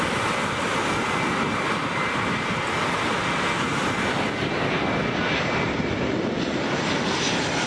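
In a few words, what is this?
jet engine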